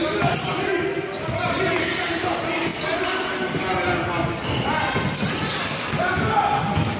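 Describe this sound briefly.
Echoing sounds of a basketball game on a hardwood gym floor: the ball bouncing repeatedly amid players' and spectators' voices.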